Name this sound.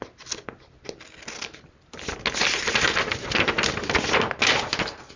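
scissors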